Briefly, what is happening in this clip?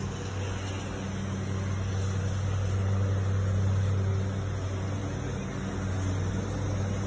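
Steady low hum of a running motor, swelling and easing slightly in loudness.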